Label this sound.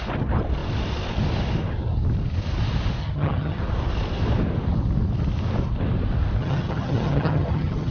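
wind noise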